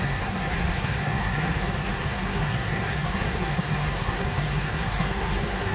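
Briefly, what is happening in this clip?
Claas Lexion combine harvester running steadily while harvesting maize, mixed with the engine of the vehicle hauling the grain trailer alongside.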